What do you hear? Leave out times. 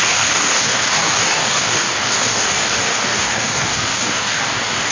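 Floodwater rushing steadily across and over the edge of a submerged road.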